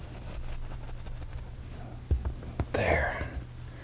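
A paintbrush rubbed softly on canvas in short upward strokes, faint, with a couple of small ticks about two seconds in. A steady low hum runs underneath, and a breath-like rush comes about three seconds in.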